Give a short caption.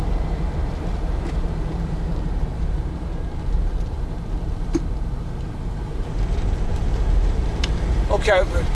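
Land Rover Defender 90's 2.2-litre four-cylinder turbodiesel and road noise at driving speed, a steady low drone heard from inside the cabin.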